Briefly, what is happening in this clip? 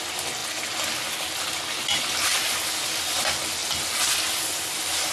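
Onion-tomato masala frying in oil in a metal kadai, sizzling steadily as steamed masoor dal dumplings are stirred in with a metal spatula.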